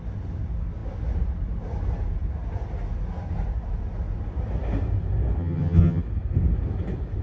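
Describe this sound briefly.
Loco-hauled passenger coach running at speed, heard from inside: a steady rumble of wheels on rails.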